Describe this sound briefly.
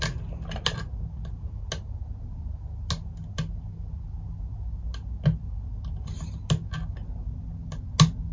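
A lock pick clicks and ticks irregularly against the wafers of a vintage Yale wafer padlock as it is picked one wafer at a time under tension, with a few sharper clicks standing out. A low steady hum runs underneath.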